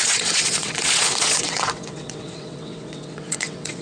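Crinkling, crackly rustle of something being handled for about two seconds, then one sharp click a little later.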